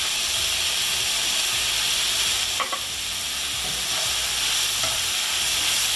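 Diced vegetables and raisins sizzling in hot oil in a pan while being stir-fried with a spatula, a steady frying hiss with one brief knock about two and a half seconds in.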